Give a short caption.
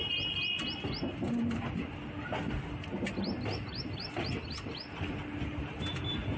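Passenger train pulling out of a station, with steady running noise and scattered sharp knocks from the wheels crossing rail joints and points. A bird chirps in several quick runs of short high calls.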